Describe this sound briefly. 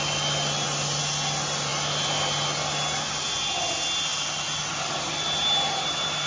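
Cordless Flex rotary polisher running steadily, spinning a 5-inch rotary brush that scrubs a leather car seat sprayed with cleaner. A constant motor hum with hiss over it.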